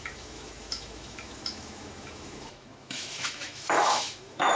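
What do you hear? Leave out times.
Oil dripping in faint, scattered ticks from a pan through a fine mesh strainer into a stainless steel bowl.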